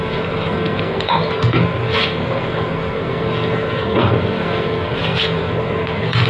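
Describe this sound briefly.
A few sharp kitchen taps and knocks over a faint steady hum.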